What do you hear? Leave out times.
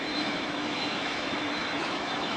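Steady noise of a FedEx jet's engines and rushing air heard from on board.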